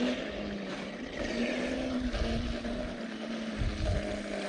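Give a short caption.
Electric RC catamaran speedboat with a Turnigy brushless motor running out on the lake.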